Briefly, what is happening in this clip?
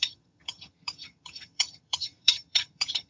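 Chopped garlic frying in hot oil in a pan.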